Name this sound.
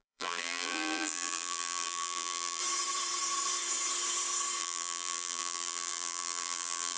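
circular saw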